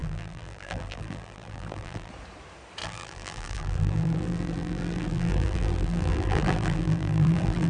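Jeep Wrangler YJ engine crawling over rocks: it drops low for a few seconds, a sharp click comes about three seconds in, then the engine picks up again about four seconds in and revs up and down under load.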